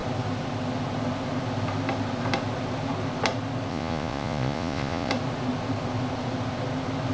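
A wooden spatula stirring ground meat in a frying pan, giving a few light clicks against the pan, over a steady hum and hiss.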